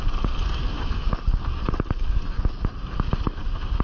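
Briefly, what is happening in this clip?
Canyon Strive enduro mountain bike riding down a rough bike-park trail: a steady rumble of wind on the chest-mounted microphone with frequent, irregular clatter and knocks from the bike as it rides over the trail.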